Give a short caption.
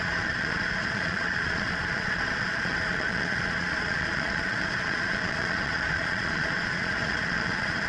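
Kawasaki Ninja 300 parallel-twin engine running at a steady cruising speed, with an even rush of air and road noise over it. The engine note holds the same pitch throughout, with no revving or gear changes.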